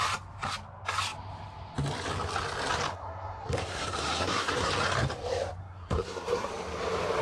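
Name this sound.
trowel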